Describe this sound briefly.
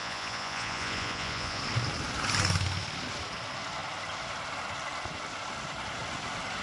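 A motor vehicle's engine running steadily under road and wind noise.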